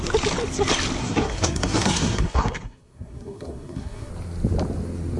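Wind buffeting the microphone over water splashing and lapping against a paddleboard, dipping briefly about three seconds in.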